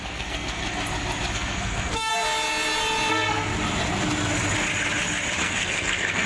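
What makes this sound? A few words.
train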